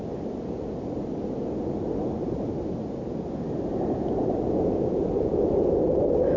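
Low, rushing outdoor noise that swells louder over the second half.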